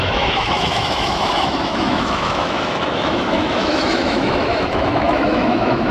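Four F/A-18 Hornet jet fighters flying past in formation: a loud, steady jet roar whose pitch slowly falls.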